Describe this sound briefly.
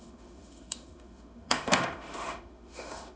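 Folding pocketknives being picked up, handled and set down on a wooden table, giving scattered metallic clicks and knocks.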